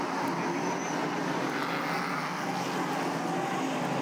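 Several small winged speedway race cars running hard together round a dirt oval, their engines blending into one loud, steady drone.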